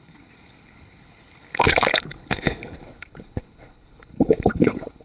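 Water splashing and sloshing against a camera at a pool's surface: a loud splash about two seconds in, a few separate knocks and drips, then a second burst of sloshing near the end.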